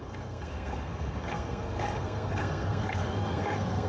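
Rebuilt Mercedes ML 350 transfer case being turned over by hand, its gears and chain drive giving sharp clicks about twice a second from about one and a half seconds in, over a low steady hum.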